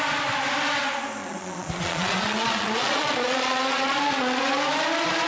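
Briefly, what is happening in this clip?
Race car engine driven hard up a hillclimb course, its revs climbing and dropping again and again through gear changes and corners.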